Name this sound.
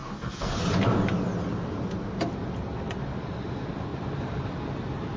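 car engine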